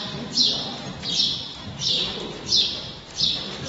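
Horse cantering on sand arena footing: a soft hiss with each stride, repeating about every two-thirds of a second in the canter's rhythm, with faint dull hoof thuds underneath.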